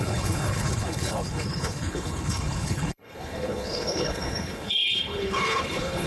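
Outdoor street noise with people talking in the background. After a sudden cut about two and a half seconds in, the background is quieter, and a vehicle horn sounds briefly near the end.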